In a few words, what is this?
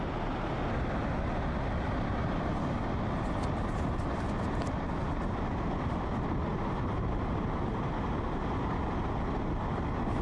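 floodwater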